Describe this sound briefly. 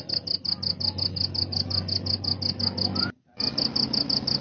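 A cricket chirping in rapid, even pulses on one high pitch.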